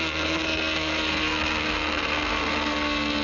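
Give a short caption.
Kawasaki Ninja 400's parallel-twin engine running hard at high revs, with wind noise rushing over the microphone. The engine note holds fairly steady for long stretches and jumps abruptly in pitch a few times at gear changes.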